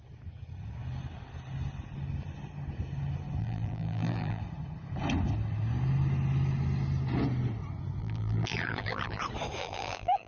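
A full-size Ford Bronco's engine running hard and revving up and down as the truck speeds and slides on loose dirt, getting louder as it comes closer. About nine seconds in there is a loud rush of noise, and near the end a few short, sharp, loud high sounds.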